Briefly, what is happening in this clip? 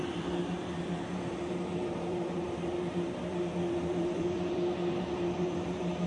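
Single jersey circular knitting machine running.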